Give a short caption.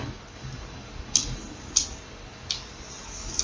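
Runes clicking against one another as they are handled and drawn: six or so sharp separate clicks.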